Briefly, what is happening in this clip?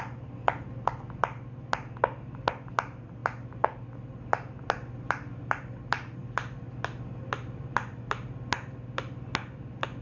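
Rainbow silicone pop-it fidget toy being popped bubble by bubble with a finger.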